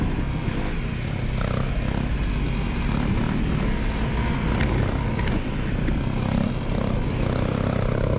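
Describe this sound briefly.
A Honda dual-sport dirt bike's single-cylinder engine, heard from on board, pulls steadily under load as the bike climbs a dirt track. The engine note stays loud and even, without big revs up or down.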